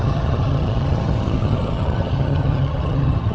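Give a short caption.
Live-steam model speed boat's single-cylinder steam engine running out on the water as a steady drone.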